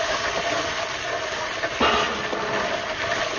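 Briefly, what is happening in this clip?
Electric sheep-shearing handpiece running with a constant hum as it clips through a sheep's fleece.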